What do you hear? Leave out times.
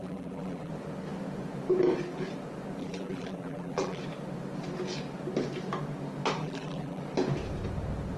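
Wire whisk clinking and knocking against a metal mixing bowl and a plastic measuring jug while batter is poured and stirred.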